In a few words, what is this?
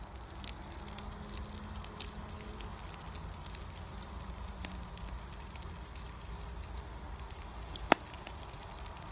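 grill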